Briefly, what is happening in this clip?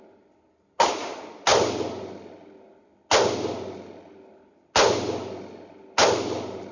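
Springfield Armory Saint Edge PDW, an AR-15-pattern pistol, firing .223 Remington in an indoor range: about two dozen single semi-automatic shots at an uneven pace, some in quick pairs. Each shot rings and echoes off the range walls.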